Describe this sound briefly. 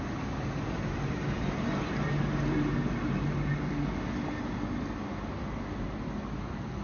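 Busy roadside traffic noise.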